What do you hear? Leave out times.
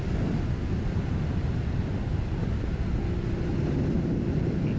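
Steady wind rush buffeting the microphone of a Harley-Davidson Street Rod motorcycle riding at road speed, with the bike's engine running underneath.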